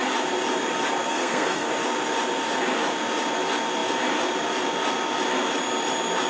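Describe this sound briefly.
SX2000-100 single-screw food extruder running steadily.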